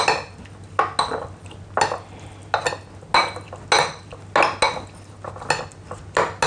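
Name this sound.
spoon and bowl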